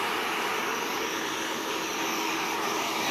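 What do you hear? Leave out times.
A powerful professional hand-held hair dryer, a 3500 turbo model, blowing steadily at full power while a section of hair is brushed straight.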